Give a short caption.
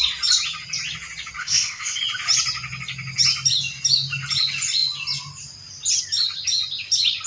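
Small birds chirping in quick, busy runs of short high calls, with a few brief lulls.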